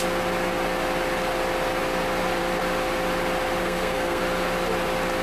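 Steady electrical hum with a faint hiss, and one faint click about a third of half a second in.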